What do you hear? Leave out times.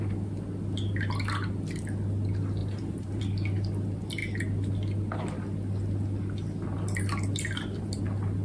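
Spatula pressing and scraping blended pomegranate pulp through a fine metal mesh sieve: faint, irregular wet squishes and small scrapes, with juice dripping into the jug below. A steady low hum runs underneath.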